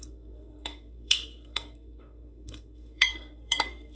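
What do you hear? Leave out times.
Kitchen tongs clicking and knocking against a stainless steel pot as raw chicken pieces are placed into the water in it: about twenty sharp, irregular clicks and clinks, some ringing briefly, over a steady low hum.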